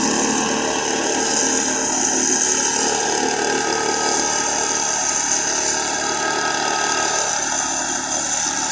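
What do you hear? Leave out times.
A small engine running steadily at an even speed, a constant mechanical drone.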